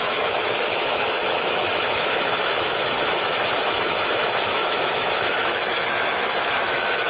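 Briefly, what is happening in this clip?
SOHC car engine idling steadily, with an abnormal noise that appeared after all the accessory belts, the timing belt and the tensioner were replaced.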